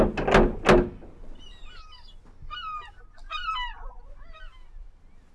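Three loud knocks on a wooden front door in quick succession, followed by a bird twittering for a few seconds.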